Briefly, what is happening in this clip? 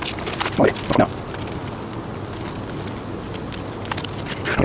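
Masking tape being peeled off a painted welding helmet in short ripping bursts.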